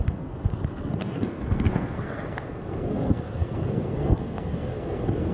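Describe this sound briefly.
Ocean surf breaking and washing over rocks close by, with wind buffeting the microphone.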